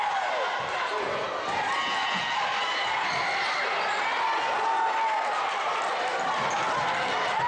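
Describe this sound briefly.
Basketball game sound in a gym: a basketball dribbling on the hardwood floor, sneakers squeaking now and then, and spectators talking and calling out.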